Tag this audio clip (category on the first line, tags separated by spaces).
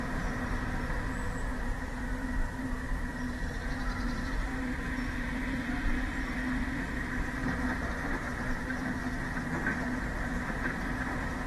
Soundscapes > Nature
nature phenological-recording Dendrophone